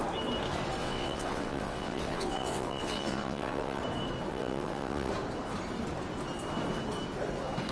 hamamatsucho station, tokyo - metro voices